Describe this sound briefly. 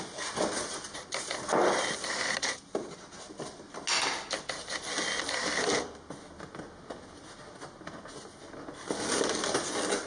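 Hands handling and fitting foam model-airplane parts on a table: irregular scraping, rubbing and small clicks and taps.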